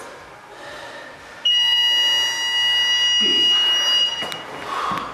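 Gym interval timer's buzzer sounding one long, steady, high-pitched beep of about three seconds, starting abruptly about one and a half seconds in as its countdown reaches zero: the signal that the workout time has run out.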